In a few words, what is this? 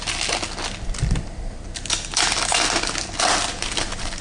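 foil wrapper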